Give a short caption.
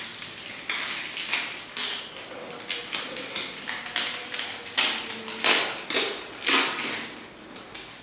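Clear plastic film crinkling and rustling as gloved hands handle it, in irregular bursts.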